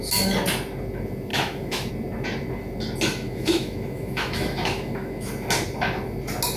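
Irregular light clicks and knocks of kitchenware and cabinet fittings being handled, a dozen or so scattered through, over a faint steady hum.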